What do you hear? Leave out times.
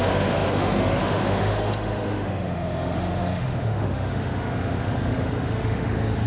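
Side-by-side UTV engine running under way, its pitch steady for stretches.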